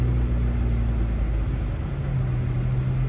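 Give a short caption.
Car driving on a snow-covered street, heard from inside the cabin: a steady low rumble of engine and tyres.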